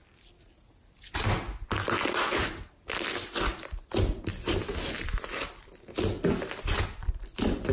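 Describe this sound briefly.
Glossy slime being pressed, poked and stretched by hand, giving sticky crackling and squishing noises in irregular bursts, with a few short pauses between handlings.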